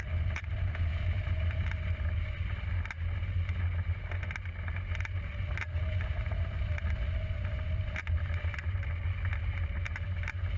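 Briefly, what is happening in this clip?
Wind rushing and buffeting over a hang glider-mounted camera's microphone in steady flight, a loud continuous low rumble. A faint tone drifts slowly up and down in pitch underneath it.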